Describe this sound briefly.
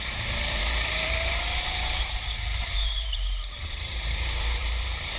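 Go-kart motor running hard on a lap, its pitch climbing as it accelerates and dropping back several times, over a heavy low rumble.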